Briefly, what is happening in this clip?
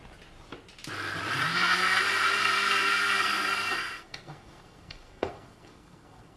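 Electric mixer grinder grinding semolina, curd and water into dosa batter in its steel jar.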